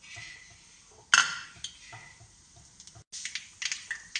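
Mustard seeds, fenugreek and cinnamon dropped into hot oil in an aluminium kadai: a faint sizzle and one sharp knock about a second in. From about three seconds in, a quick run of sharp pops as the mustard seeds splutter in the oil, a sign the tempering oil is hot enough.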